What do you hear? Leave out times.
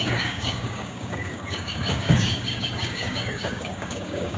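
A flock of house crows feeding, with wing flaps and scattered short bird calls over a low steady hum.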